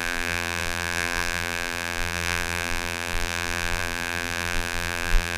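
Wind buffeting the microphone and water lapping against a kayak's hull, with a faint steady high tone underneath.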